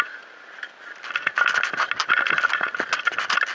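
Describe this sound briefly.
Handling noise from a small camera being moved and bumped against gear: irregular scraping, rattling and clicking.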